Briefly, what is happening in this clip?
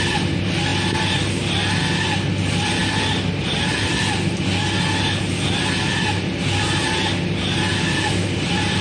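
UV flatbed printer printing.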